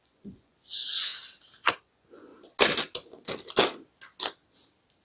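Thin tracing paper rustling and crinkling as it is shifted and folded over a paper pattern to close a dart: a longer rustle about half a second in, a sharp click just after, then a string of short crackles and scrapes.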